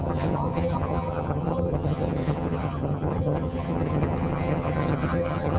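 Wind rushing over a helmet-mounted camera's microphone as a BMX bike races down the track at speed, with a race announcer's voice coming over the PA behind it.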